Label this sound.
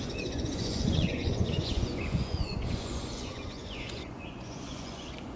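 bird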